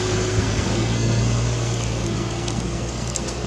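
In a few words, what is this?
vehicle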